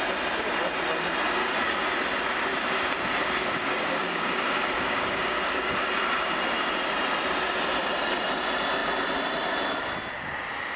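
Aircraft de-icing truck spraying de-icing fluid onto an airliner's tail: a steady, loud hiss of spray over machinery drone, with a faint high whine running through it. About nine and a half seconds in it drops in level and turns duller.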